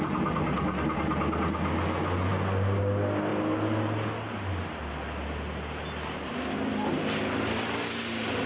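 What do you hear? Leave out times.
Birney safety car tram heard from inside the car as it runs along the street.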